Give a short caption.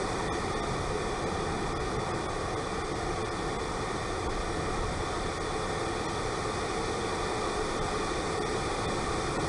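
Turbocharged Mk1 Mazda MX-5 four-cylinder engine with a TD04 turbo running, heard loud and close from inside the engine bay, with a heavy rushing hiss over the engine note.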